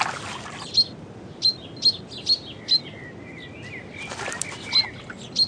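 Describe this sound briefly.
Short, sharp bird call notes repeated about a dozen times, with a few softer falling whistles, while a male common chaffinch bathes in shallow water.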